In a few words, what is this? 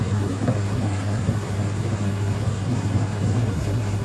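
ice cream machine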